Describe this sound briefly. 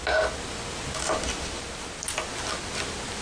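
Kitchen knife dicing a red bell pepper and tomatoes on a wooden butcher-block board.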